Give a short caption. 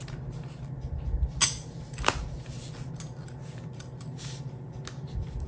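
Small pieces of cut glass clicking as they are set down one by one on a glass base.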